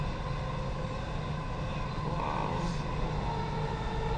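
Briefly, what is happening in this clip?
Dubai Metro train running at speed, heard from inside the car: a steady low rumble with an even hum.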